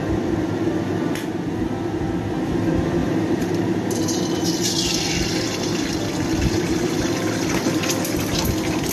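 Egg sizzling and crackling in hot black sesame oil in a wok. The hiss starts suddenly about four seconds in as the egg drops into the oil and keeps going. Under it is a steady background hum, with one sharp tap about a second in.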